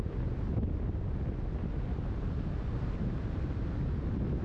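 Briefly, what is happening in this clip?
Wind buffeting the microphone over the steady wash of choppy open-sea water around a sailing boat underway, a loud, even rush heaviest in the low end.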